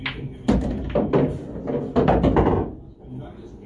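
A pool cue strikes the cue ball with a sharp click right at the start, then for about two seconds a voice is heard, with a few sharper knocks among it.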